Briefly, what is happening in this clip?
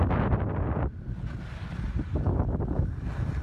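Wind buffeting the microphone of a phone carried by a downhill skier, over the hiss of skis scraping across packed snow. The scraping comes in surges.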